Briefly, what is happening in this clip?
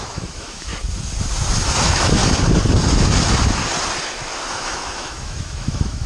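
Skis hissing and scraping over cut-up, lumpy piste snow, swelling in surges with the turns, mixed with wind rushing over the microphone.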